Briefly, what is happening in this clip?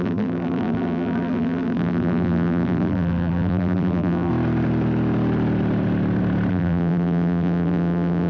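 Ducati 1199 Panigale S's 1198 cc Superquadro L-twin engine running at highway speed, heard from the rider's seat.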